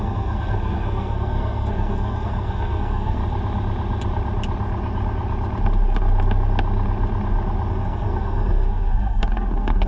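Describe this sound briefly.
Cessna 172's piston engine running at idle, heard from inside the cockpit.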